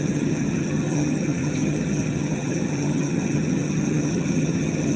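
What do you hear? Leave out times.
Steady background hiss with a low, even hum and no distinct events.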